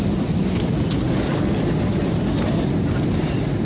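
Inside the cabin of a jet airliner rolling along the runway after touchdown: a loud, steady low rumble of the engines and the wheels on the runway.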